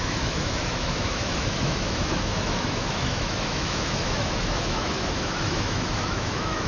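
Artificial rock waterfall pouring into a pool, a steady rush of falling water.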